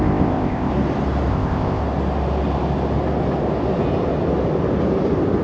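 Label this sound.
train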